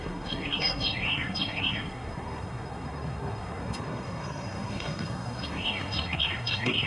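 A songbird singing two short phrases, each a quick run of four or five down-slurred notes, one about half a second in and one near the end, over a faint, low, steady hum.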